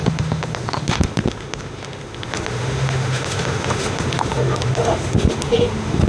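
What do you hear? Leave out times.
Inside a moving Alexander Dennis Enviro400 double-decker bus: a steady low engine drone under frequent irregular sharp clicks and rattles.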